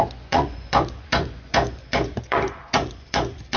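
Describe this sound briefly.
A hammer driving nails through a wooden plank into a wooden post.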